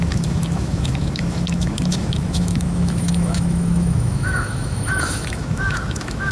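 A cat licking a lickable paste treat squeezed from a pouch held in a hand: faint, irregular wet clicks of the tongue.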